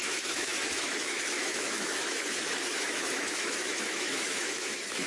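Congregation applauding: many hands clapping in a steady, dense patter.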